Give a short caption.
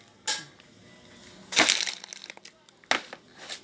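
Tin cans of food set down hard on a table, three sharp knocks.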